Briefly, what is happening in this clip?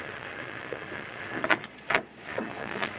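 An old staff car's doors shutting with a few sharp knocks.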